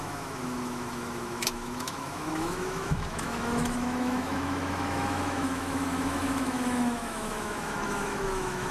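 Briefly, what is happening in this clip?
Volvo BM L70 wheel loader's six-cylinder Cummins diesel, heard from inside the cab, revving up and falling back again and again as the loader works. There are a few sharp knocks and rattles.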